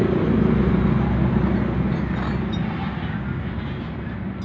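A low engine rumble that fades gradually.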